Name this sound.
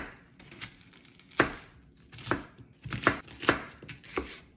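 knife chopping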